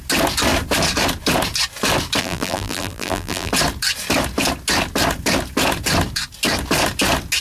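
A rapid, uneven run of sharp clicks or knocks, several a second.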